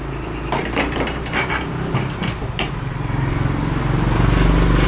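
A few sharp metal clicks and clinks in the first three seconds, then near the end a saw starts rasping back and forth through soft aluminum.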